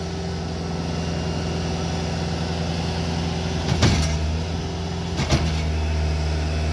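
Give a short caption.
Bobcat S220 skid-steer loader's diesel engine running steadily as the machine is driven and its loader arms are worked, the engine getting louder for a few stretches. A handful of sharp knocks come through along the way.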